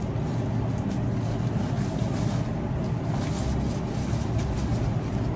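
A steady low rumble of background noise, with faint rustling of eucalyptus foliage and flower stems being handled in a bouquet.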